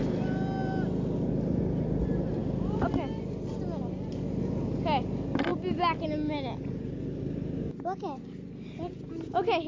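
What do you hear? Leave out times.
An engine runs with a steady drone.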